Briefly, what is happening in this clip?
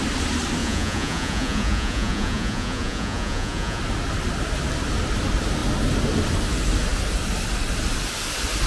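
Steady city-street ambience in rain.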